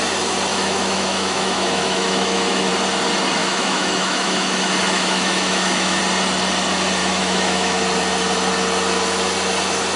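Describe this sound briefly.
Upright carpet shampooer running steadily, its motor giving an even drone with a constant hum.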